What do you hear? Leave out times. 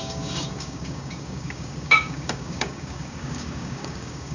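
A metal spatula scraping and knocking against a wok as fried shallots, garlic and ginger are scraped out of it, with several sharp clanks that ring briefly. A steady low hum runs underneath.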